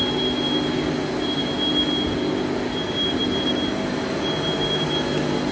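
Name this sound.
machinery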